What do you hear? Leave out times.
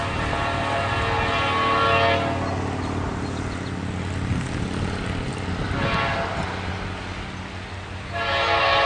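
Distant diesel freight locomotive air horn, the lead Norfolk Southern C40-9W of an approaching intermodal train.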